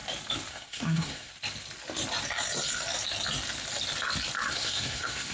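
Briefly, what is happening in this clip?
Pork ribs sizzling in a frying pan, with clicks and knocks as chopped vegetable pieces are dropped and pressed into a glass jar.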